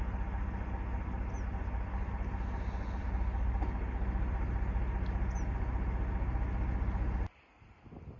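Vehicle engine running with a steady low hum, with two faint high chirps over it. About seven and a half seconds in it cuts off abruptly to faint wind noise.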